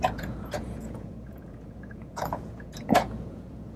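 A few faint, short clicks of plastic LEGO pieces as a hand handles the built First Order Star Destroyer model, the two louder ones in the second half.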